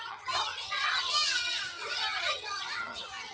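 A group of kindergarten children talking and calling out all at once, many high voices overlapping, loudest in the middle.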